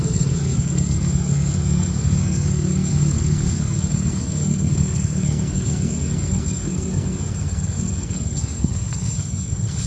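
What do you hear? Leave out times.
A motor running steadily with a low hum, under a thin, steady high-pitched whine.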